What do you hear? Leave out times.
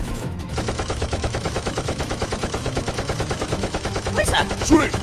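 Sustained rapid automatic gunfire.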